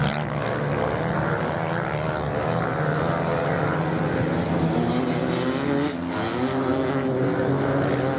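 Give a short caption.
Several motocross bike engines running hard and overlapping, their pitch rising and falling as the bikes accelerate and slow around the course.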